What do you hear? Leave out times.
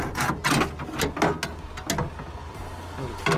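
Irregular knocks, clunks and rattles of hard objects being handled and moved around close to the phone.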